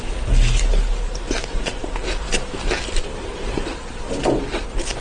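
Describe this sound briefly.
Close-miked crunching and chewing of mouthfuls of shaved ice, a dense, irregular run of sharp crackles and crunches.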